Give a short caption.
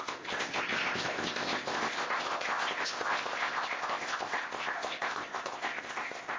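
Audience applauding.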